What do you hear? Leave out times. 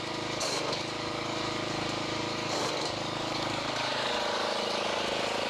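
Pressure washer running with its wand jetting water into a bucket of soapy water, churning it into foam.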